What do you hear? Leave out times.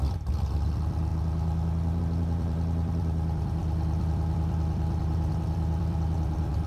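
Ford 460 big-block V8, fuel-injected and rebuilt with raised compression and an RV camshaft, idling through its exhaust at the tailpipe.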